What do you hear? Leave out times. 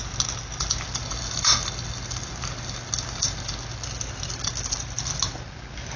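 Strawberry popping candy (Striking Popping Candy, a Korean Pop Rocks) crackling in an open mouth.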